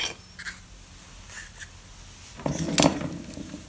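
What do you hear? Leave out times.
Scattered light clinks and knocks of copper-foiled glass panels and metal tools being handled on a workbench.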